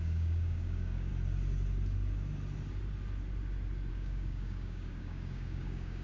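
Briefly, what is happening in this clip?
Low, steady rumble of a motor vehicle on the move, swelling and easing a little now and then.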